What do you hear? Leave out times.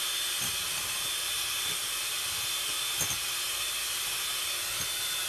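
Electric hand mixer running steadily with a high whine, its beaters beating eggs in a glass bowl, with occasional low knocks.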